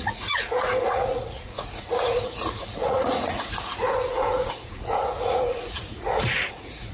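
Kittens mewing over and over in short calls, with light knocks and scuffling as they play with a cardboard box and a wire ball toy.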